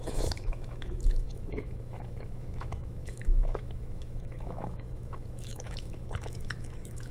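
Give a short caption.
Close-miked chewing and slurping of jajangmyeon (black bean noodles).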